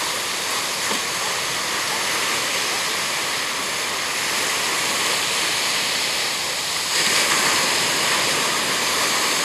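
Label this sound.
surf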